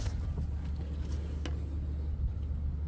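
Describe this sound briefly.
Chipped stone flakes and points clicking and scraping against each other as they are handled.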